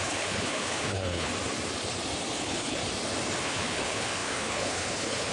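Steady rush of a mountain waterfall, water pouring down a rock face in an even, unbroken noise.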